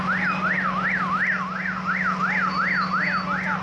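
Emergency vehicle siren in a fast yelp, rising and falling about three times a second, fading out near the end, over a steady low hum.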